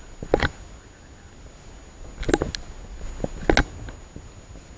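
Three sharp knocks: one about half a second in, one about halfway, and one a second later, with a few faint ticks around them.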